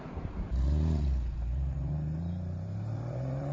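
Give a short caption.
A 2001 Porsche 911 (996) 3.4-litre flat-six breathing through custom stainless steel headers, an X-pipe, 200-cell cats and Fabspeed mufflers, revving and accelerating in a series of short clips. The pitch climbs and drops again and again, with sudden jumps where one clip cuts to the next.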